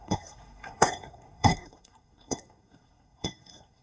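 Metal fork clinking against a plate five times as food is scooped up, the loudest clink about a second in.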